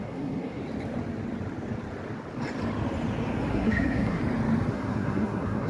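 Street traffic noise beside a ZET low-floor tram standing at its stop: cars passing in the adjacent lane and a steady rushing noise, with a faint click about two and a half seconds in.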